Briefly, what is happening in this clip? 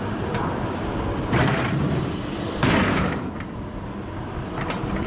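Hydraulic grapple loader working scrap: its engine and hydraulic pump run with a steady hum while the grapple bites and drops scrap metal, making repeated clanks and crashes.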